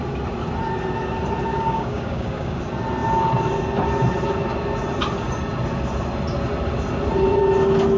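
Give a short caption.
Interior running noise of a Kawasaki C151 MRT train pulling out of a station and running along an elevated track: a steady rumble of wheels on rail, with a high steady whine that comes and goes and a few faint clicks.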